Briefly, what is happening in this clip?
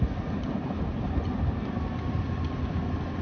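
Crawler bulldozer at work: its diesel engine running steadily under load while its steel tracks clank and squeal, with scattered sharp metallic clicks.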